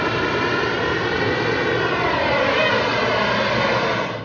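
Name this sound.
balloon burner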